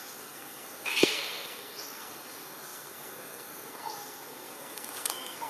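Outdoor ambience with a short, high rising chirp repeated about every two seconds, from a bird or insect, and a brief louder burst of noise about a second in.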